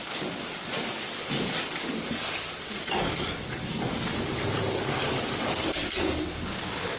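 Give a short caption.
Thyssen traction elevator's doors and car: a series of knocks, clicks and a door sliding.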